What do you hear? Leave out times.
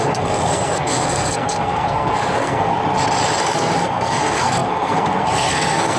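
Wood lathe running with a steady whine while a turning chisel scrapes and cuts a spinning sono (Indonesian rosewood) spindle, the cutting rising and falling in repeated louder scraping bursts.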